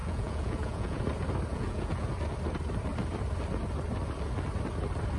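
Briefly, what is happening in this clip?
Front engine and propeller of a Rutan Defiant twin light aircraft starting.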